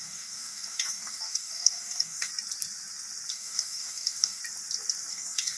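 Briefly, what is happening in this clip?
Pakora batter deep-frying in hot oil in an aluminium karahi: a steady sizzling hiss with many small crackles and pops as more portions are dropped into the oil by hand.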